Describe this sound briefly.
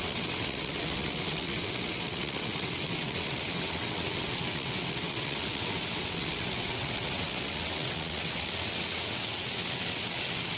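Grain destoner and cleaning machine running steadily: a constant low hum under a broad, even rushing noise.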